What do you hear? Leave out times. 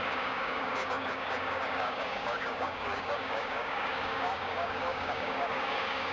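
Jet engines of a British Airways Airbus A350-1000 (Rolls-Royce Trent XWB turbofans) running steadily at taxi power as the airliner rolls close past.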